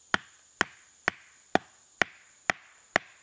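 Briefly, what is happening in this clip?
A wooden baton hammering the spine of a 1075 carbon-steel bushcraft knife to drive it through pignut hickory.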